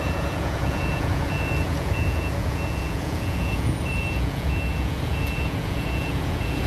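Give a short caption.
Heavy diesel engine of a truck-mounted concrete pump running steadily at a construction site.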